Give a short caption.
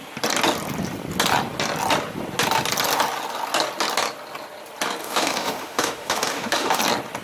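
Small plastic spinning tops spinning on a hard tabletop, making a dense, irregular clatter of clicks and rattles.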